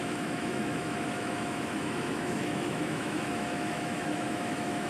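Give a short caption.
Steady machinery hum of a shipboard incinerator's blower, with two steady tones.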